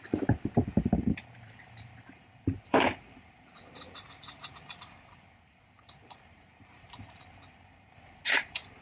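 Rusty metal switch box and its parts handled and taken apart by hand on a wooden workbench: scattered clicks, scrapes and light knocks. One louder knock comes about two and a half seconds in, and more knocks and clatter near the end.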